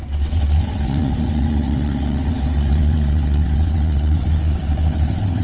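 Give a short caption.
Chevrolet Camaro's engine running as the car pulls into the garage, its pitch rising and falling with the throttle.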